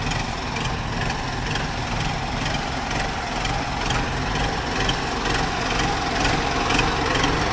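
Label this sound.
tractor engine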